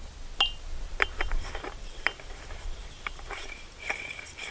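A string of light, separate metallic clicks and clinks, about a dozen, with one short ring under a second in, as a replacement filter and its metal housing parts are handled and fitted together by hand.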